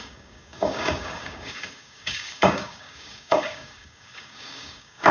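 Kitchen knife chopping cooked steak on a cutting board: a handful of separate chops spaced about a second apart, with the loudest near the end.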